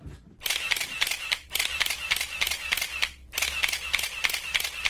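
Camera shutter firing in burst mode: rapid clicks, about seven a second, in three runs with short breaks between them.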